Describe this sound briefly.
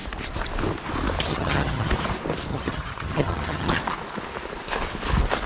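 Steady rush of flowing river water with a regular run of faint high ticks.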